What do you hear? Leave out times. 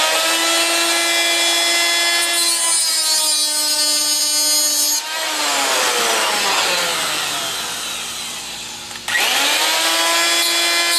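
Straight die grinder with a cutoff wheel, spinning up to a steady high whine as it cuts.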